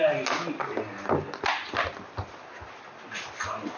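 A few sharp, irregular clicks in the first two seconds, with a little faint speech near the start; the rest is quiet room sound.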